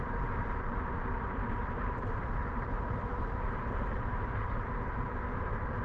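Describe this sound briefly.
A 48 V, 2500 W electric kick scooter being ridden at speed: steady rushing noise of wind and tyres on asphalt, with a faint motor whine that climbs slowly in pitch as the scooter gathers speed.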